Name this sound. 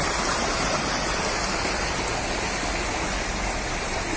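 flowing water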